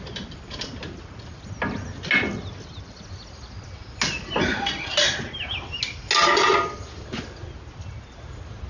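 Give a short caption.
Intermittent metal clinks and knocks of hand tools and steel fittings on a mini excavator's boom during hydraulic thumb installation.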